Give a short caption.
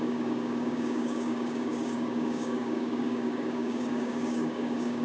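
Straight razor scraping through lather and stubble on the neck in short, faint, high-pitched strokes, in small clusters, over a steady low hum.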